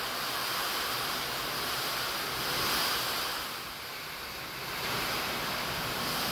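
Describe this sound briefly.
Torrential rain with gusting wind, a steady loud rush that swells and eases.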